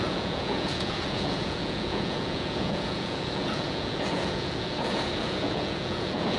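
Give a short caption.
Steady running noise of a JR Kyushu local train heard from inside the carriage.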